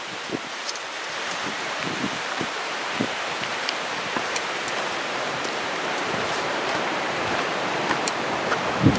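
Steady rushing water noise with faint scattered ticks, and a couple of low knocks near the end.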